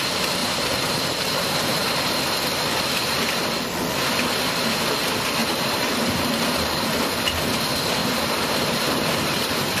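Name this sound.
cane harvester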